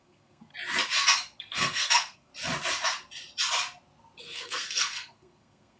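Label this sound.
knife cutting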